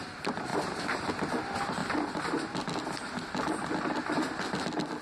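R160B Siemens subway car running along the track, heard from inside the lead car: a steady rolling rumble with irregular clicks and knocks from the wheels over the rails.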